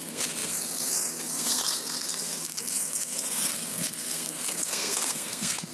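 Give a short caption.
Footsteps brushing through dry grass and dead corn stalks: a continuous rustle with many small snaps.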